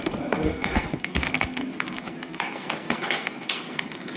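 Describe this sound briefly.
Hands handling a toy doll's small accessories and their packaging, making irregular light clicks and taps.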